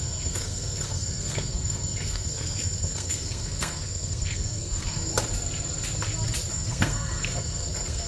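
Insects chirring steadily and high-pitched, with scattered small clicks and rustles.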